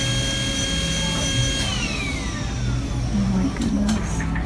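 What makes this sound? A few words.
motor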